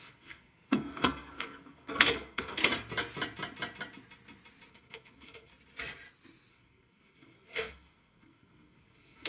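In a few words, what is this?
hand tool on wood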